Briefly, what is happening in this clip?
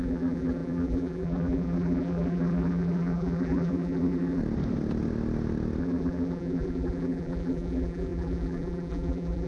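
Racing kart engine at full throttle, heard from the driver's helmet, climbing steadily in pitch as it gains speed.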